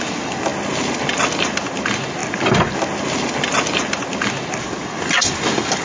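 Steady low noise of a car's cabin, with one sharp thump a little under two and a half seconds in and a shorter knock about five seconds in.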